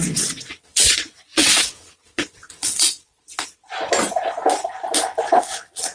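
Dry twigs and sticks snapping and crackling at a clay wood-fired stove: a series of irregular sharp cracks, the loudest about two and a half seconds in, growing denser in the second half.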